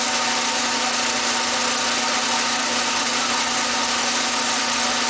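Draft blower fan of a homemade gasification wood boiler running steadily, giving a constant hum over a rush of air while the boiler fires at full burn.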